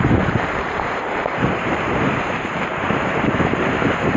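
Wind buffeting the microphone over waves washing and splashing against the concrete tetrapods of a breakwater, a steady rushing with uneven low gusts.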